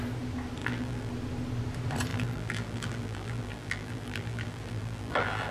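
Scattered light clicks and taps of food being packed into stainless steel lunch boxes with chopsticks, with one louder knock near the end as a box is handled on the counter. A steady low hum runs underneath.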